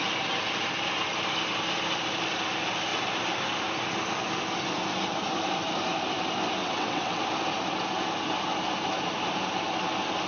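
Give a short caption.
Rice milling machine running steadily, a constant mechanical hum and rush, while paddy is fed into its hopper and milled rice pours out of its chute.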